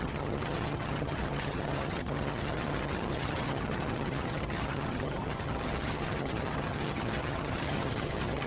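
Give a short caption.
Wind rushing and buffeting against the microphone at the open window of a moving electric MEMU train, over the train's steady running noise.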